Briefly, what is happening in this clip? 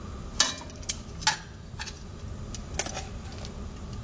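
Metal tongs clicking and tapping against an enameled cast-iron Dutch oven as raw chicken thighs are laid into the hot oil, in scattered irregular clinks over a steady low hum.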